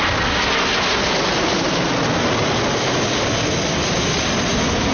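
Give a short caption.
Boeing 777 jet on final approach with gear down, passing low overhead: a loud rushing jet-engine noise that builds as it approaches and stays strong as it passes, with a faint whine that slides down in pitch overhead.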